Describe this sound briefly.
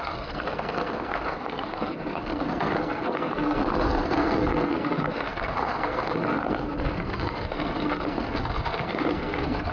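Bicycle tyres rolling steadily over a loose gravel trail: continuous crunching and crackling of gravel under the wheels, with a few low bumps.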